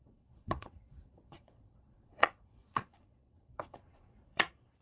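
Kitchen knife chopping the woody bases off fresh angelica tree shoots (두릅) on a wooden cutting board: about seven sharp knocks of the blade on the board, irregularly spaced roughly a second apart.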